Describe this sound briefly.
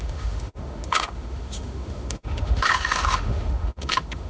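Food-preparation sounds in quick cuts.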